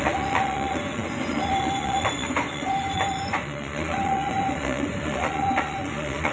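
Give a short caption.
Electric commuter train passing close by, a steady rumble with wheels clicking over the rail joints.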